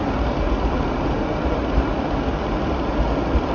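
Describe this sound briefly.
Steady low rumble and hiss of background noise.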